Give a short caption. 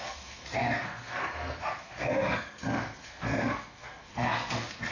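Two shar-pei dogs play-fighting, growling in irregular bursts throughout.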